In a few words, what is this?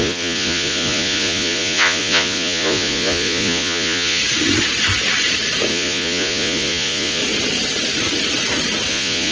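water tap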